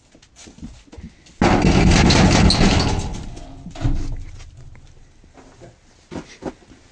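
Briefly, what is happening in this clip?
Goats moving about a barn.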